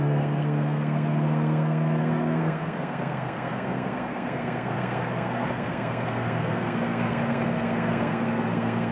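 Honda Civic Si's 1.5-litre turbocharged four-cylinder running while the car drives, heard inside the cabin over road noise. About two and a half seconds in, the engine note drops lower and a little quieter, then holds steady.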